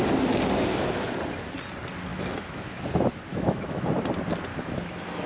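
Wind buffeting the microphone of a camera riding along on a moving touring bicycle, with a few short knocks a little past halfway.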